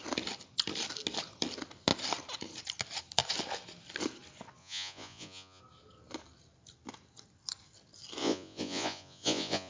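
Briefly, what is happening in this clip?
Ice chips being crunched and chewed in the mouth.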